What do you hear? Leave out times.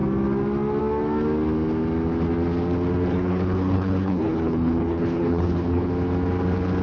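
Motorcycle engine accelerating up through the gears: its pitch climbs and drops back sharply at three upshifts.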